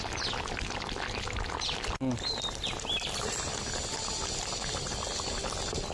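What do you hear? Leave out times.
Fish curry simmering in a steel kadai, bubbling and crackling.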